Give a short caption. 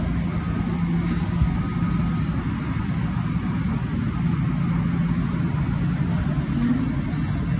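Steady low mechanical rumble with a constant droning hum, unchanging throughout.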